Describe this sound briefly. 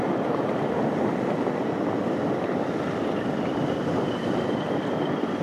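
Steady rushing noise of wind over harbour water.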